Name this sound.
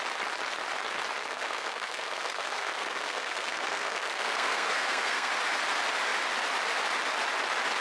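rain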